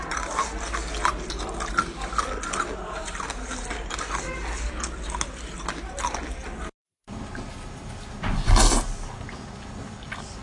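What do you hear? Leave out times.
Close-miked eating.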